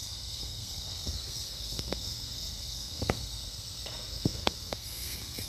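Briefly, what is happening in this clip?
Steady high-pitched chorus of insects singing.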